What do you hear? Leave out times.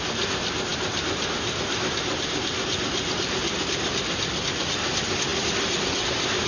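Rapier weaving looms running in a weaving shed: a loud, continuous fast clatter of the looms' beating and picking, over a steady mechanical hum.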